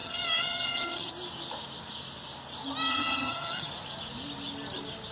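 Cat meowing twice, short calls about three seconds apart.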